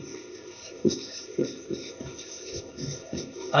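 Marker pen writing on a whiteboard: a series of faint, short, irregular strokes as a word is written out.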